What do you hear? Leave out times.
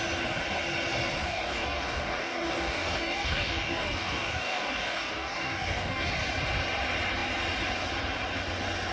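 Airliner engines running.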